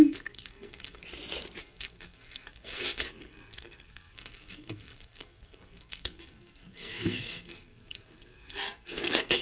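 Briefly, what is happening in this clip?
A person eating by hand and chewing food, heard as a long run of short mouth clicks and smacks.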